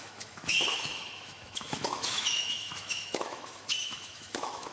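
Tennis rally between two players: racket strikes on the ball about every second and a quarter, four in all.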